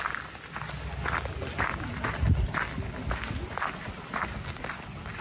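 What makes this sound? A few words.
footsteps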